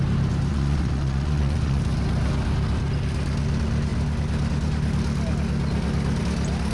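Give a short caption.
T-34/85 tank's V-12 diesel engine running as the tank moves slowly, its pitch stepping up and down.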